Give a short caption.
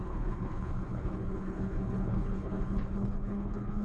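JCB Fastrac 4220 tractor's diesel engine running steadily under load as it pushes a front snow plough, over a low rumble.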